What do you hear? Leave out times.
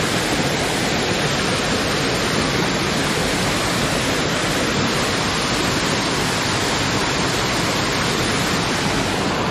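Waterfall close up, water crashing down over rocks in a loud, steady rush.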